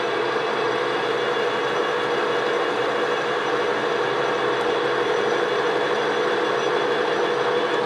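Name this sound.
lathe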